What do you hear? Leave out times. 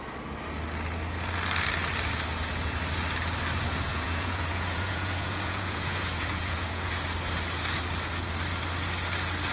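Tractor-driven forestry mulcher at work clearing young trees and brush: a steady low engine drone under a dense noise of the rotor shredding wood.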